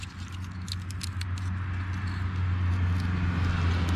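Dry stone pine cone scales crackling and snapping as they are pried apart by hand, mostly in the first second or so. Under this runs a steady low engine hum that grows louder toward the end, a vehicle drawing closer.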